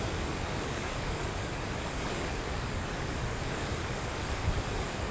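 Steady wash of sea surf below, mixed with wind rumbling on the microphone, which swells briefly about four and a half seconds in.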